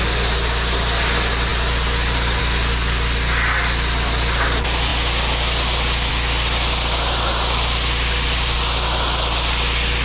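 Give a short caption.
Pressure washer lance spraying a high-pressure jet onto wet stone patio slabs, over a steady low machine hum. The hiss of the spray rises and falls in a slow, even rhythm as the jet is swept back and forth.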